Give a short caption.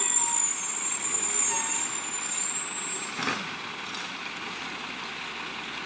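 Garbage truck heard down the street: its engine note falls in pitch as it slows.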